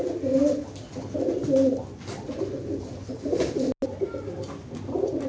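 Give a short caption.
Domestic pigeons cooing over and over, a steady run of low, warbling coos.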